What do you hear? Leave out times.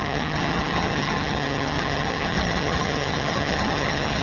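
Kubota DC-70 Plus combine harvester's diesel engine and threshing machinery running steadily with a low drone as it cuts standing rice.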